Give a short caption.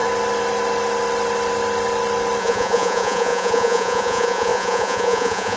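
Electric motors running: a drive motor spinning a washing-machine universal motor that is wired as a generator, giving a steady mechanical whine with several held tones.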